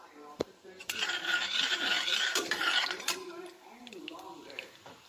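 Metal slotted spoon stirring dal frying in oil in a stainless steel pan, clinking sharply against the pan at the start, about half a second in, and around one, two and a half and three and a half seconds in, with a hiss of frying in between.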